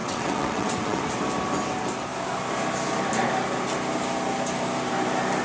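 Belt-driven machine-shop machinery running steadily on a test run: a continuous mechanical hum with several steady tones and a faint click about every half second.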